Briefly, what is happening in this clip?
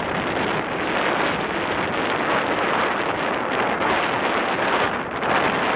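Strong gusting wind blowing across the camera's microphone, a steady dense rushing noise that swells a little now and then.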